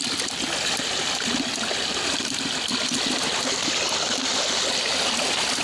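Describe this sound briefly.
Water sloshing and trickling in a bucket of freshly caught creek fish as the fish move about.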